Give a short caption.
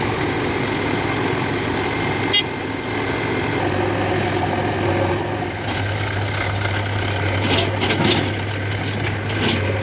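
Farm tractor's diesel engine running steadily at low revs.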